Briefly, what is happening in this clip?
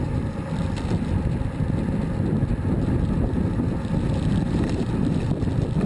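Loud wind rush buffeting an action camera's microphone while riding a road bicycle at speed, a steady low rumble that flutters throughout.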